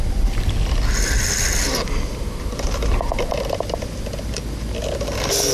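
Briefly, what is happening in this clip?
Wind rumbling on the microphone and water around a kayak while a fish is fought on a spinning rod.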